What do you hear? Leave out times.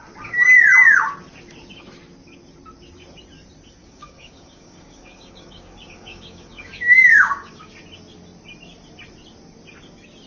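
Black-naped oriole (kepodang) calling.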